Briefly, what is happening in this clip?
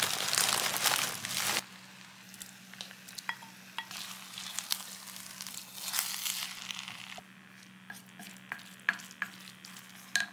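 Kimchi rice sizzling as it fries in a ceramic pot, stirred and scraped with wooden spoons, with scattered clicks and crackles.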